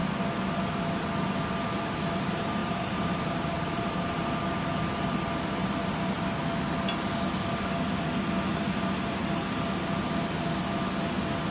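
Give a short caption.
UV laser marking machine running while it marks glass: a steady whirring hiss with a low hum and two faint, steady high tones.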